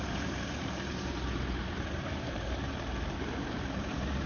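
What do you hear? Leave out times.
A vehicle's engine running slowly under steady outdoor background noise with a low rumble.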